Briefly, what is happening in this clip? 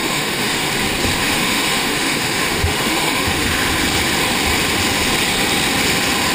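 Rushing whitewater of a river rapid heard from a kayak in the current.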